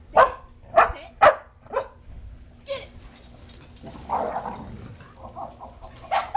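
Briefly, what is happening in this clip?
Dogs barking in rough-and-tumble play.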